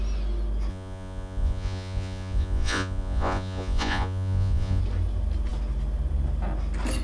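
Sharp clicks and clinks of small tools and tablet parts handled on a workbench, the two loudest about three and four seconds in, with a cluster of clicks near the end as a USB charging cable is plugged in. A steady low hum lies underneath.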